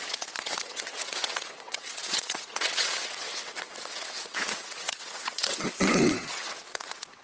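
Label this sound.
footsteps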